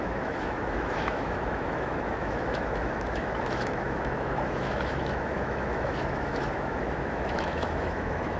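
Steady rushing noise of wind buffeting the microphone over the flow of the river shallows, with a fluctuating low rumble and faint light ticks now and then.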